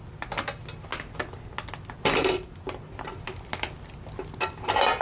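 Metal clinks and rattles of a stainless steel mess-kit pan and its folding wire handle being handled in the foil-lined bag of a portable electric lunch-box oven. Two louder, brief scrapes come about two seconds in and near the end.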